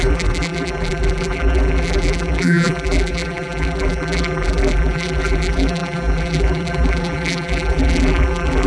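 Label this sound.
voice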